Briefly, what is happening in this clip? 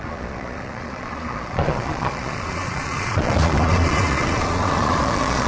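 Aerial firework shells bursting.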